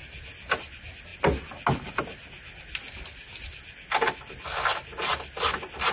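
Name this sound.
ratchet wrench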